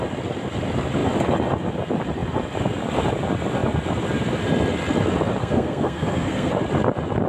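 Steady, loud rush of wind buffeting the microphone on a moving motorcycle, with the bike's engine and road noise blended in underneath.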